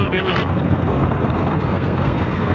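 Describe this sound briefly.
Steady wind rush and road and engine noise heard from a vehicle moving along a road, with wind buffeting the microphone.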